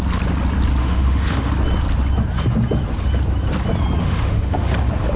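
Wind rumbling heavily on the microphone aboard a dragon boat under way, over a haze of water noise with faint, irregular splashes from the paddles.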